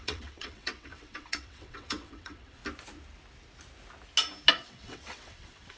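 Wood lathe's jaw chuck being tightened with its T-handle chuck key: a run of light metallic clicks, about two or three a second, with two louder clacks about four seconds in.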